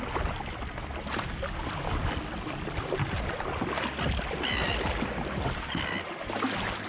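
Kayak paddle blades splashing in choppy sea water, stroke after stroke. Two brief high squeaks come about four and a half and five and a half seconds in.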